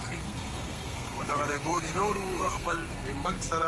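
Steady road-traffic rumble, with a truck going by close up, under someone talking in the second half.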